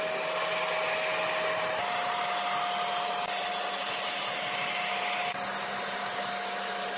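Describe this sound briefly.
Bandsaw running and cutting a curved line through a wooden board, with a steady whine over a constant hiss.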